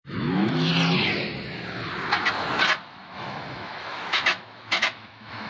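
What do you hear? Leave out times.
City road traffic: cars and double-decker buses driving past with engine and tyre noise.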